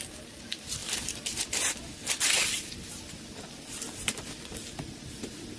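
Newspaper sheets rustling and crinkling as they are handled and spread flat, in short scattered rustles with one longer, louder rustle about two and a half seconds in.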